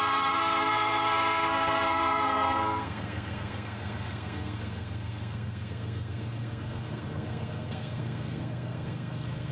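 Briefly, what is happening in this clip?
Canadian Pacific GE ES44AC (GEVO) diesel locomotive passing, its engine rumbling steadily, and sounding its horn.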